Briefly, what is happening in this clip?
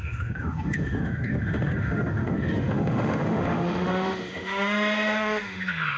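Engine-swapped Fiat 126p rally car driven hard, tyres skidding as it slides through tight turns on pavement.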